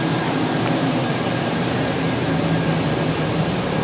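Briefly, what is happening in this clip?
1999 Chevrolet 1500 Z71 pickup's V8 engine idling steadily: an even low hum under a broad hiss.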